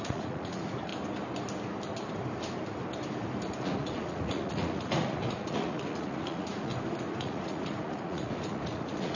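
Speed jump rope whipping round and ticking lightly against the floor on each turn, a rapid, even run of ticks.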